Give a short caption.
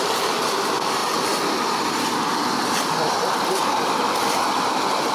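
Steady outdoor background hiss with faint clicks now and then.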